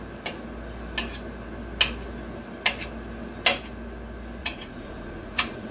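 Knife tapping against a metal pot as potatoes are cut into pieces in it: a sharp click about every second, eight in all.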